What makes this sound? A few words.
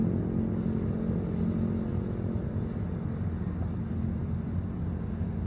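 vehicle engine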